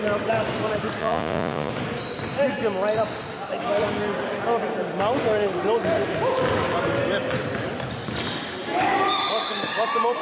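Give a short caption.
Basketball bouncing on a hardwood gym floor, with indistinct voices, all echoing in a large hall.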